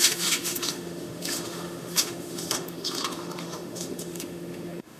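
Almond milk poured from a carton into a glass bowl of cereal flakes: a faint trickle and splash with scattered crackles, over a low steady hum that stops near the end.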